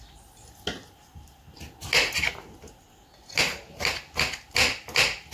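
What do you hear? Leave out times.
Kitchen knife cutting peeled bottle gourd into cubes on a wooden cutting board.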